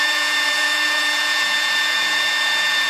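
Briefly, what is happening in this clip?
Mini cylinder CNC router running as it engraves wood: a steady high whine from the spindle motor over cutting noise.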